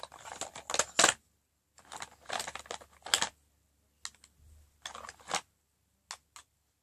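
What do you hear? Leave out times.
Close-up handling of lipstick tubes and caps: irregular bursts of small plastic clicks and rustles, with short pauses between them.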